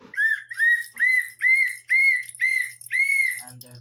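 Small plastic toy whistle blown in short, loud toots, about two a second, each one rising and falling slightly in pitch, with one longer toot near the end.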